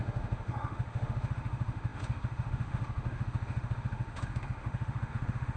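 Small motorcycle engine running steadily with a fast, even putter. Two sharp clicks, about two and four seconds in.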